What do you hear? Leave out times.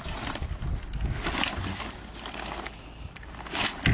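Irregular clicks and knocks of sail slides being fed onto the metal track under a wooden gaff.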